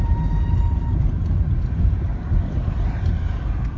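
Car driving, heard from inside the cabin: a steady low road rumble. A steady high tone fades out about a second in.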